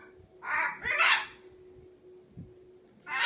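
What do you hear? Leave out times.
Miligold macaw vocalizing.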